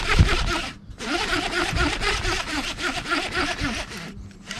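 Fishing reel being cranked to retrieve line, a rapid rasping ratchet that pauses briefly about a second in and stops near the end.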